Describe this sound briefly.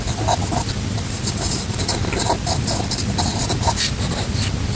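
HB graphite pencil scratching on drawing paper, faint, in many short, quick strokes.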